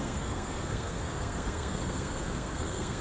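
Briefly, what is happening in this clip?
Onboard sound of an electric RC plane in flight: the brushless motor and propeller whine steadily over heavy wind rush and rumble.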